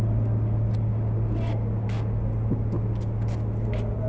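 A steady low hum with a low rumble beneath it, with a few faint soft clicks as fingers pick at a piece of fish on a plate.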